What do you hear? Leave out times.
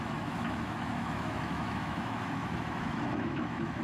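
Heavy diesel engines of earthmoving machinery and trucks running steadily.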